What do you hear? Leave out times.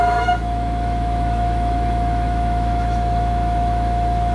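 Spindle of a Pocket NC v2-50 desktop CNC mill whining at a steady high pitch.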